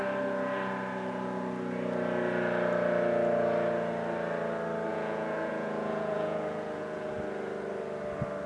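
ACA Allertor 125 rotating tornado siren sounding a steady, held chord, getting gently louder and softer as its horns turn. A couple of short knocks are heard near the end.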